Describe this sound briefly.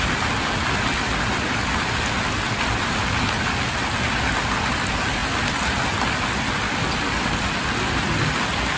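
Steady rain falling, an even hiss of drops that holds level throughout.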